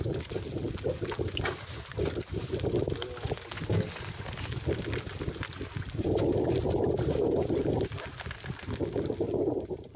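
Irregular handling noise from a gloved hand working bigfin reef squid in a metal-framed landing net on a boat deck. There is a sharp knock about four seconds in and a louder stretch of rustling between about six and eight seconds.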